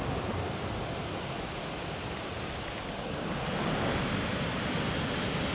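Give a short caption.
Rushing water of a mountain river and waterfall running over rocks, a steady full rush.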